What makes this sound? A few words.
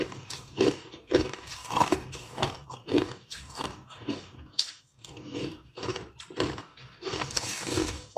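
ice chewing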